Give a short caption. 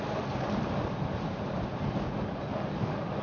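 Steady rush of wind buffeting the microphone, mixed with the rolling noise of bicycle tyres on the road while riding.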